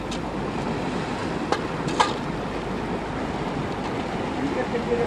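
Steady wash of sea surf and wind, with a few sharp clicks, the loudest about two seconds in.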